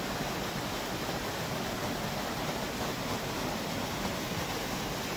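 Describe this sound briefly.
Small waterfall in a rocky stream pouring and splashing into a pool: a steady, even rush of falling water.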